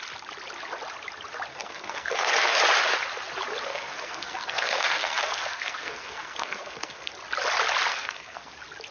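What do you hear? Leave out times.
Small sea waves lapping and washing over a pebble shore.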